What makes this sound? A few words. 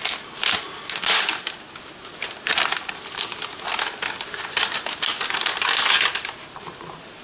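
plastic bag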